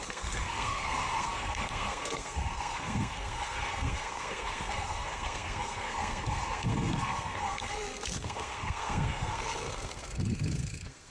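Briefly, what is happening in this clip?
Electric mountain bike climbing a rough, stony trail.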